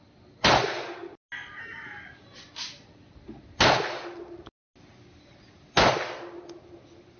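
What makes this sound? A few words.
pistol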